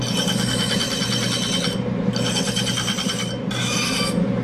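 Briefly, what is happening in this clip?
Hand file scraping against the brazed-up teeth of a cast-iron gear turning in a metal lathe, deburring the rough tooth edges left by skimming.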